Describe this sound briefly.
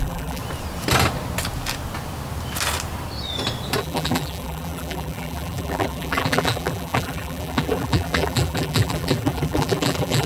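Hex wrench working the screws of a scooter's seat backrest bracket.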